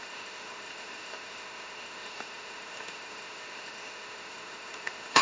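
Rain hissing and dripping steadily on the forest canopy, then near the end a single sharp PCP air rifle shot, followed at once by a fainter knock.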